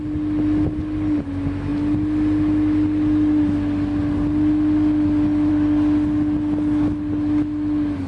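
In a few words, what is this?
wheel loader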